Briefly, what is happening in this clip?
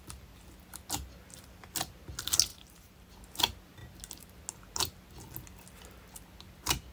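Clear, watery jiggly slime with small beads mixed in, squished and poked by hand in a glass bowl.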